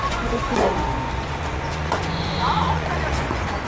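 Tennis ball struck by rackets during a rally: a sharp pop about a second in, the loudest sound, and a softer one about two seconds in.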